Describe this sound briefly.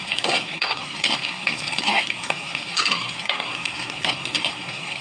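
Onion, garlic and chilli tempering (tadka) sizzling in hot oil in a pan while a spatula stirs it, knocking and scraping against the pan.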